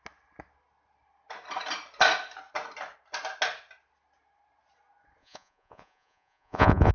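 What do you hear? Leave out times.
Kitchenware clattering and clinking: a few sharp clicks.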